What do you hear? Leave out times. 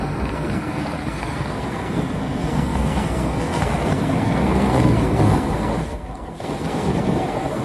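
Electric-converted 1994 Yamaha Timberwolf ATV driving over packed snow: a steady rush of tyre and drive noise, no engine, mixed with wind on the microphone.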